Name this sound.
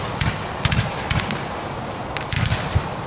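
firework cake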